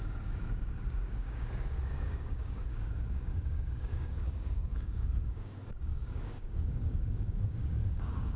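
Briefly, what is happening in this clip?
Wind buffeting a helmet-mounted microphone on a moving motorcycle, over the low rumble of a Suzuki SVF650 Gladius V-twin engine and tyres on a wet road.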